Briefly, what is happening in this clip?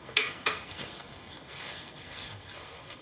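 Paintbrush strokes laying satin paint along the top of a wooden door frame: faint soft swishes of the bristles, two longer strokes standing out.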